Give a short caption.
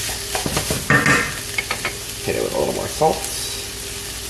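Diced vegetables and fresh tomatoes sizzling in a stainless steel sauté pan as they are stirred, the spoon knocking against the pan now and then.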